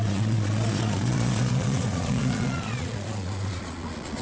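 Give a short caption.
Engines of racing vehicles running loud on a dirt track, their pitch rising and falling as they rev.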